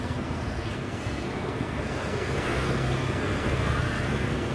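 Steady street traffic noise with the low hum of vehicle engines, a little louder from about two and a half seconds in.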